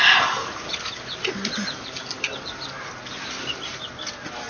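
Farm fowl calling, a loud harsh call just after the start, then brief high chirps, with scattered light clicks and knocks.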